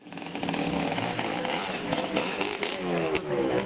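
A loud engine-like revving sound fades in quickly, with its pitch sliding upward several times in the last second and a half.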